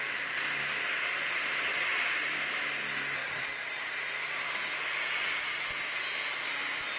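Electric angle grinder with a multi-layer abrasive sanding disc grinding rust and paint off the edge of a sheet-metal door, running at a steady whine with a grinding hiss.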